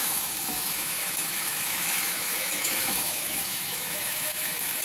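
Malabar spinach, vegetables and fish head sizzling in a metal kadai while a spatula stirs the dry mix, with a few light knocks and scrapes of the spatula against the pan.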